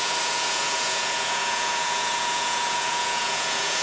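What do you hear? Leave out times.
Bridgeport CNC mill's end mill cutting a stack of 1/16-inch aluminium sheet, a steady whine over the hiss of the mist coolant.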